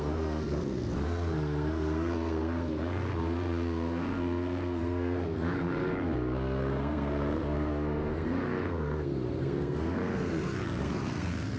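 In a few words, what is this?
pit bike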